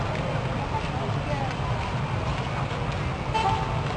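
Outdoor city ambience: a steady low rumble of traffic with faint voices in the background, and a short horn toot near the end.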